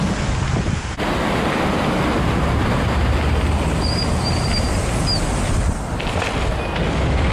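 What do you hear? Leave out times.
Wind buffeting a GoPro's microphone while an Inspired Fourplay street trial bike rolls over concrete.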